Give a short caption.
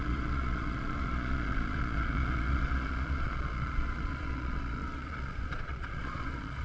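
BMW R1150GS Adventure's boxer twin running at a steady road cruise, its drone drifting gently up and down in pitch with the throttle, under a constant rush of wind over the microphone.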